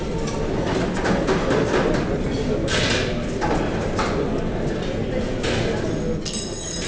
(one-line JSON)
{"title": "Centre, Ottignies-Louvain-la-Neuve, Belgique - University restaurant", "date": "2016-03-11 13:01:00", "description": "The noisy ambience of an university restaurant. Students can find here cheap but good foods.", "latitude": "50.67", "longitude": "4.61", "altitude": "117", "timezone": "Europe/Brussels"}